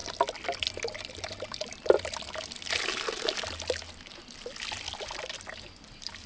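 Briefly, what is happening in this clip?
Coconut milk squeezed from grated coconut in a plastic strainer, pouring and dripping into a large aluminium pot of liquid for rice and peas.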